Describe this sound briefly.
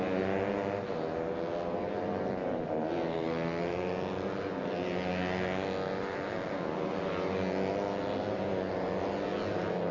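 Several racing motorcycle engines running at high revs. Their pitch rises and falls over and over as the bikes accelerate, shift and pass, with more than one engine heard at once.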